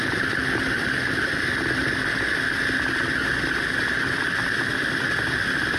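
Small electric food processor running steadily, its blade chopping cooked brisket, with a constant high motor whine.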